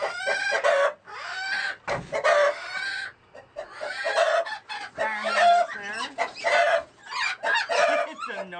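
A flock of chickens squawking loudly in alarm as they are chased and caught, with one call after another and hardly a pause. A lower drawn-out call falls in pitch near the end.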